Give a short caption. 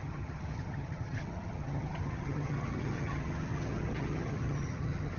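Street traffic noise, a steady low rumble of motor vehicles.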